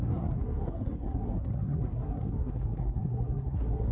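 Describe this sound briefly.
Schempp-Hirth Arcus E glider rolling out after landing, heard inside the cockpit: a loud, low rumble from the wheel on the ground.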